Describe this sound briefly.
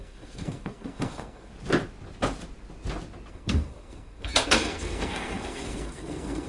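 A person moving about a small room: footsteps and scattered knocks and clicks of things being handled, with a few louder short rushes of noise.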